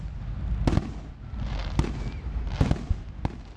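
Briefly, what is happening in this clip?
Aerial firework shells bursting in a steady string of sharp bangs, about ten of them and some in quick pairs. Crackling and a low rumble fill the gaps between them.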